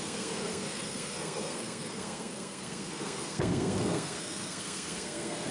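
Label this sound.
jet engine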